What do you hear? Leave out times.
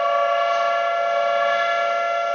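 Federal Signal 3T22B tornado siren sounding its steady Alert signal during a test: a loud, held chord of several tones that neither rises nor falls, its loudness swelling and fading slightly.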